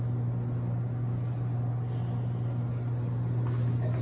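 Steady low hum of a bathroom exhaust fan running, switched on with the lights.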